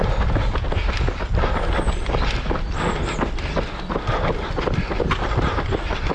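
Running on a treadmill: repeated footfalls thudding on the moving belt over the steady low rumble of the treadmill's motor and belt.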